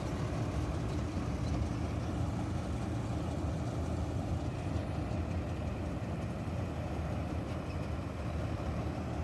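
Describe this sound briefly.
Swaraj 963FE 4WD tractor-mounted combine harvester at work harvesting paddy: the tractor's 60 hp engine running steadily under load together with the noise of the cutter bar and threshing mechanism.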